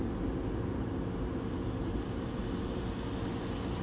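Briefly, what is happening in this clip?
Steady road and engine noise inside a car's cabin at motorway speed, a low rumble that holds even throughout.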